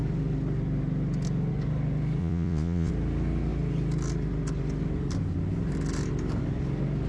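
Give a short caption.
Polaris RZR Turbo S side-by-side's turbocharged twin-cylinder engine running, its pitch rising and falling with the throttle as it crawls through mud and ruts. Short scrapes and rustles come through again and again over it.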